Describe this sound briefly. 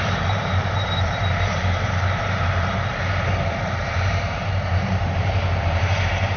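Dump truck's diesel engine running with a steady low drone while the tipper bed is raised to unload soil and rock.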